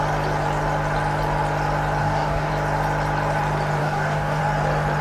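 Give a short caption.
Small mains-powered aquarium air pump humming steadily as it runs, pumping air through a tube to an airstone in the water.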